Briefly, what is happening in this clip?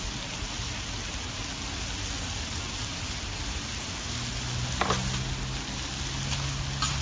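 Chicken and vegetables sizzling steadily on a Blackstone gas flat-top griddle turned down to its lowest setting.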